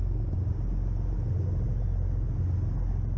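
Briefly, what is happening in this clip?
Sportfishing boat's engine running steadily underway, a low throbbing drone.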